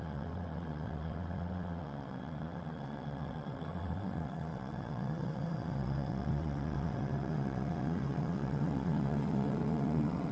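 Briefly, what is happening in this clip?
British Rail Class 180 diesel multiple unit pulling away.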